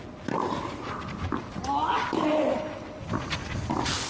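Tennis ball struck hard by racket twice, about two seconds apart, the second shot with a player's grunt; light taps of footsteps and ball bounces on clay near the end.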